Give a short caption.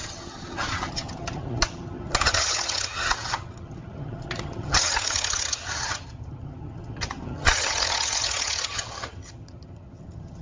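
Small cordless power driver with a 10 mm socket running in several short whirring bursts as it spins out the timing cover bolts of a 2.4 MultiAir engine. Between bursts there are light metallic clinks of bolts being set down.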